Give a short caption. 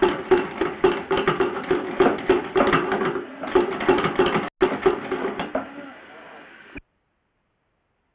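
Sewer inspection camera pushed along a PVC sewer line: a dense, loud crackling and rattling of the camera head and push cable, over a steady hum.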